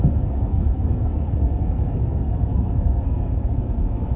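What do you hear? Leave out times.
Steady low rumble of a car driving, the road and engine noise of the moving car.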